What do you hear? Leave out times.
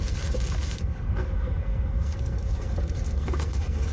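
Cardboard toy packaging handled by hand: light scrapes and clicks as the lid and inner box are lifted.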